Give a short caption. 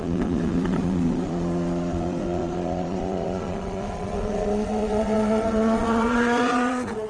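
BMW S1000RR inline-four sportbike engine running through a full aftermarket exhaust at a steady highway cruise. The note breaks briefly a few times.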